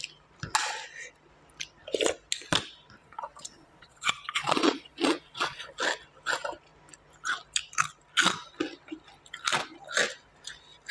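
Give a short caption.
Close-miked eating sounds: chewing and crunching mouthfuls of green papaya salad and crisp pork cracklings, in irregular crunches.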